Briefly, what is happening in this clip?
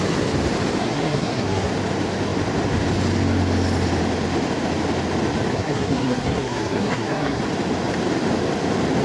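Muddy river water rushing through the gaps of broken concrete slabs: a steady, loud rush of churning whitewater.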